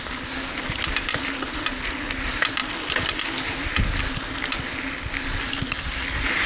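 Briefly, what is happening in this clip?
Mountain bike ridden fast over a dirt singletrack: a steady run of irregular rattles and clicks from the bike jolting over bumps, over the rumble of the tyres on the dirt.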